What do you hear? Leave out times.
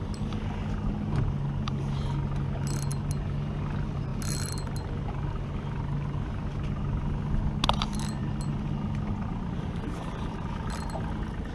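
An engine running steadily with a low rumble and hum, most likely the boat's idling outboard motor.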